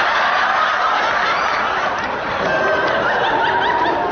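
Studio audience laughing at a punchline: a sustained wave of crowd laughter that starts abruptly, is loudest at first and eases a little.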